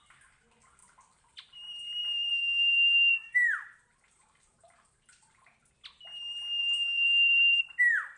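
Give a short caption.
Common iora (sirtu/cipoh) singing: a long, steady whistle that swells in volume and ends in a quick downward slur.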